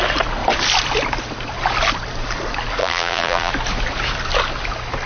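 Sea water splashing and lapping against a kayak's hull, in scattered short splashes.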